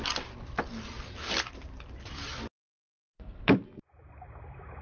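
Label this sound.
knife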